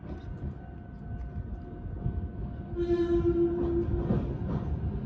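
Hokuriku Railroad 03 series electric train sounding one horn blast about three seconds in, lasting about a second, as it approaches. The clatter of its wheels on the rails follows.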